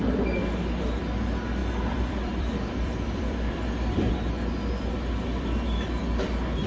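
Laser-engraving tag kiosk running with a steady mechanical hum and whir, holding an even level throughout, with a few faint clicks.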